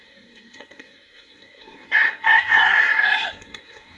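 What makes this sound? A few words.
rooster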